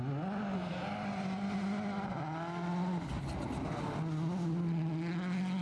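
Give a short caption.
Rally cars' turbocharged four-cylinder engines at full throttle on a gravel stage. The engine note climbs and drops again and again through gear changes and lifts off the throttle.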